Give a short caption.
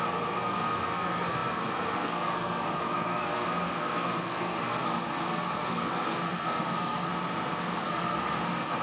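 Bear R150 150-litre planetary mixer running steadily with its wire whisk in an empty bowl: an even motor-and-gearbox hum with a steady high whine.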